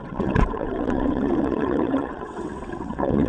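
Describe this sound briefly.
Underwater camera audio: muffled water rushing and gurgling, swelling and fading unevenly, changing abruptly a few times where the footage is cut together.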